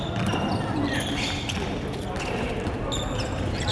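Indoor volleyball rally in a large sports hall: the ball being struck and players' shoes on the wooden court, with players calling out.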